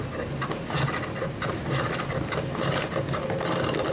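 Plastic hand crank of a Play-Doh Candy Cyclone toy being turned, its spiral augers rubbing and pressing Play-Doh down through the globe to form candy balls. It makes a run of uneven scratchy strokes, loudest near the end.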